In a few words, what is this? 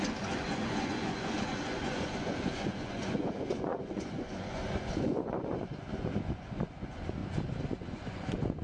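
diesel locomotive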